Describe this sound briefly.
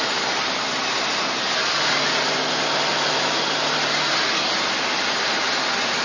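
Tecnam P92 ultralight aircraft in cruise flight, heard from inside the cabin: the engine and propeller drone steadily under a loud rush of airflow.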